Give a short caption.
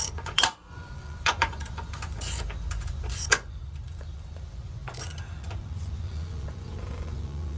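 Hand socket ratchet wrench clicking in quick, uneven runs as its handle is swung back and forth on a bolt.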